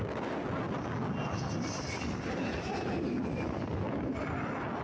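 Twin-engine propeller floatplane flying low overhead, its engines droning steadily with a faint high whine.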